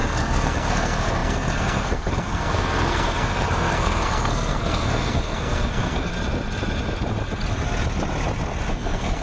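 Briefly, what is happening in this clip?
Eicher 380 tractor's diesel engine running steadily as it pulls a trailer loaded with sacks out of a muddy field.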